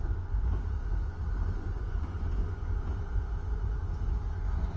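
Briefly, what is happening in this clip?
Steady low engine rumble, growing slightly louder as a diesel locomotive approaches.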